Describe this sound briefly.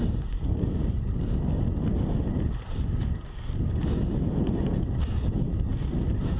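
Scott Scale 960 hardtail mountain bike ridden along a dirt forest singletrack: a steady low rumble of wind buffeting the action camera's microphone and tyres on the trail, with irregular knocks and rattles from the bike. The rumble swells and dips briefly a few times.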